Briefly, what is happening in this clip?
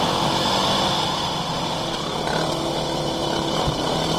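Quad bike engine running under load on a rough dirt trail, its pitch rising and dropping with the throttle, over steady wind and gravel noise.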